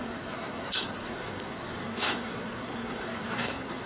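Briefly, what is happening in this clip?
Close-miked chewing of sauce-coated fried chicken: a run of wet mouth clicks and smacks.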